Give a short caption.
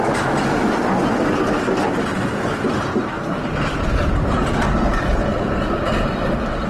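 A tram running on street tracks close by, its wheels clattering on the rails with a low rumble.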